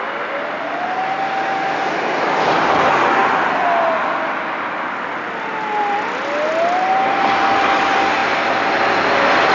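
Fire engine siren wailing: one tone slides up, holds, dips about halfway through and climbs again. Under it is the steady hiss of road traffic, which swells twice as vehicles pass.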